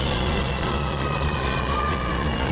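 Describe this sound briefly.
Fire engine pulling away.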